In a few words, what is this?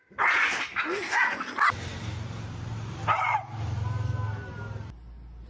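dog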